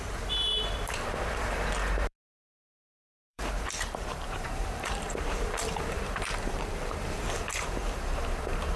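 Hand-eating sounds: fingers mixing rice on a plate and wet mouth clicks while chewing, as scattered sharp clicks over a steady low rumble. The sound cuts out completely for about a second near the middle.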